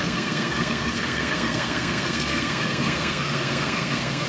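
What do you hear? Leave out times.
N gauge model train running on the track.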